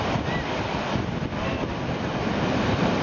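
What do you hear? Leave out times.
Ocean surf breaking and washing up the beach: a steady rush of water noise.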